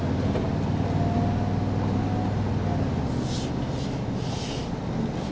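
Inside the cab of a 2023 Toyota Tundra TRD Pro, its twin-turbo V6 hybrid powertrain runs with a steady low drone as the truck rolls slowly along a dirt trail, with tyre noise underneath. A few brief hisses come about two thirds of the way through.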